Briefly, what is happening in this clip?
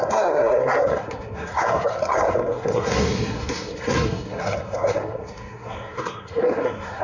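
Dogs barking and yipping in a shelter kennel, a string of short calls one after another.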